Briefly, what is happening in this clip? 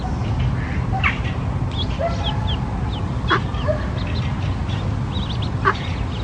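Mallard ducklings peeping over and over with high, thin calls.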